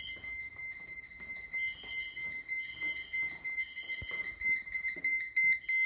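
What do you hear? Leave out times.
Wheelock HSR Exceeder fire alarm horn sounding in code-3 temporal pattern.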